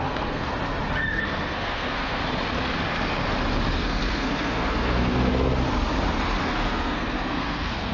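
Steady street traffic noise, with a motor vehicle's engine passing about five seconds in.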